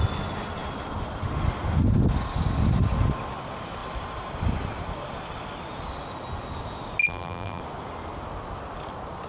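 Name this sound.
model aircraft motor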